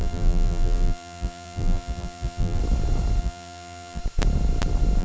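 A thin steady tone over an uneven low rumble, with a few faint clicks and no speech.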